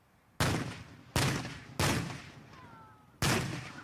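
A series of five explosive demolition charges going off one after another, each a sharp blast that dies away over about half a second, with a longer pause before the last two. They are the charges blowing the beach obstacles.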